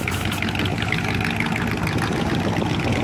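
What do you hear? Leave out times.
Classic cars passing slowly one after another.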